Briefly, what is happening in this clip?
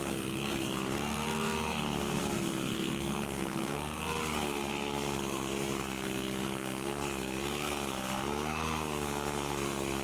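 Two-stroke petrol brush cutter running at working speed.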